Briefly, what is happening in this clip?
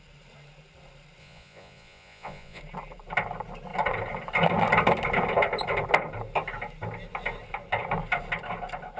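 Rushing wind and water noise of a Farr 40 racing yacht under sail, picked up by a deck-mounted camera's microphone.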